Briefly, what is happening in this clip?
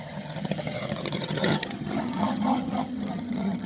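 Engine and propeller of a radio-controlled Hangar 9 Extra 300 aerobatic plane in flight, getting louder as it comes closer. Its pitch rises and falls in quick waves as it manoeuvres.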